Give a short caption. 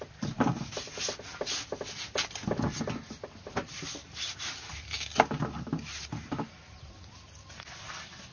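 Kitchen knife cutting through watermelon rind and flesh, with irregular knocks of the blade against the wooden table and clinks as the slices drop into a stainless steel bowl.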